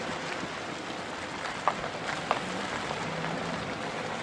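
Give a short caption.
A hearse and police cars driving slowly past: a steady wash of engine and tyre noise.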